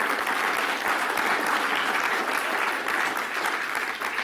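Audience applauding, many hands clapping together; the applause thins out near the end.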